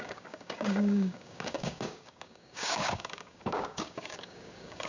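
A VHS tape and its case being handled: a series of sharp plastic clicks and knocks with some rustling, and a short scuffing burst about three seconds in.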